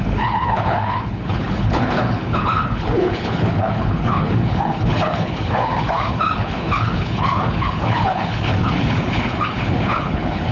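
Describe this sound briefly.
Volvo wheel loader's diesel engine running under load as it drags a chained steel container over rocky ground, with scattered squeals and grinding of metal scraping on stone.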